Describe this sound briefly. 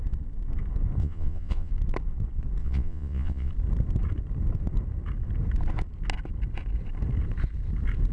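Wind buffeting the camera microphone in a constant low rumble, with many short crackles and clicks scattered through it.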